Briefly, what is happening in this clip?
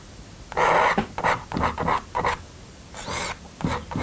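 Palette knife scraping thin tree limbs into wet oil paint on a canvas: a string of short, faint scratching strokes with pauses between them.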